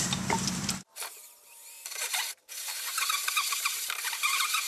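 Hole saw on a Skil cordless drill cutting through the plastic wall of a Rubbermaid stock tank: the teeth rasp steadily on the plastic as the saw is wiggled back and forth. The sound drops low for about a second and a half after the first second, then the rasping grind resumes.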